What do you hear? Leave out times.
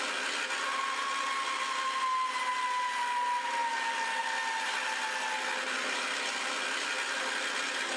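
Simulated warbird piston-engine sound from a Mr RC Sound V4 system in an FMS P-51B electric model, played through the model's small speaker with no deep bass, running steadily.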